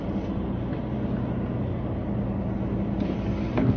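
Steady low hum of a car's engine heard from inside the cabin at low speed. About three and a half seconds in, a windscreen wiper sweeps across the wet glass with a brief knock.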